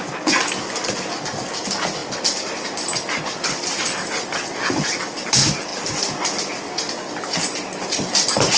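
Two dogs play-wrestling on a wooden floor: scuffling and sharp clicks of claws and mouths, with occasional small whimpering noises. The loudest clicks come about five and a half seconds in and again near the end.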